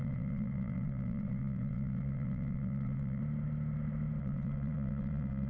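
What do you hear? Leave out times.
KTM Duke 390's single-cylinder engine running at a steady cruise, heard from a camera mounted on the motorcycle, with no revving up or down. A few faint ticks sound now and then over it.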